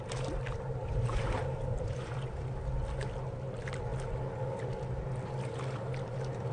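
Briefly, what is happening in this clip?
Towboat diesel engines droning steadily while pushing barges: a low, evenly pulsing hum with steady higher tones above it. A few short ticks and low rumbles come and go.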